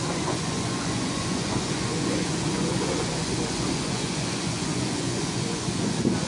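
EMU commuter train's coaches rolling along the platform: a steady rumble of wheels and running gear with a low hum.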